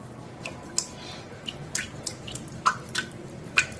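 Red silicone spatula stirring a thin milky liquid in an aluminium pot: soft wet squishing with about ten light, irregular clicks as the spatula knocks the pot.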